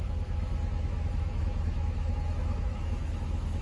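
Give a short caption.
Chevrolet Silverado 3500HD utility truck's engine idling: a steady low rumble with a faint even hum above it.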